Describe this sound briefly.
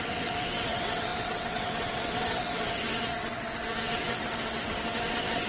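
Brushless motors and propellers of a ZMR racing quadcopter in flight, heard through its onboard camera: a steady buzzing whine that wavers slightly in pitch with the throttle, over a rush of wind noise.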